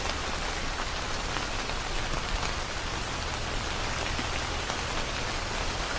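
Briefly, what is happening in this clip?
Steady rain falling on leaves: an even, continuous patter with no let-up, individual drops ticking out now and then.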